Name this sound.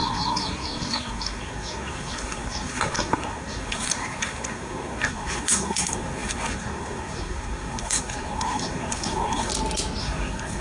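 bamboo stake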